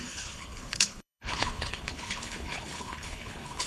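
Gray langur monkeys rustling dry leaves and handling a cardboard box of biscuits, a run of small clicks and rustles over steady outdoor background noise. The sound cuts out completely for a moment about a second in.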